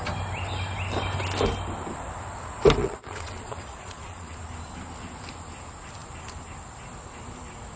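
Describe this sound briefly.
Small steel hand tools clicking and knocking against the hex socket screws of a steel loader tooth bar: a few light clicks.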